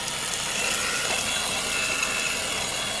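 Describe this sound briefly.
Radio-controlled drift car driving and sliding on asphalt.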